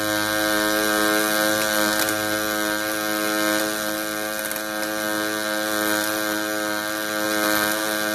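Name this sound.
welding machine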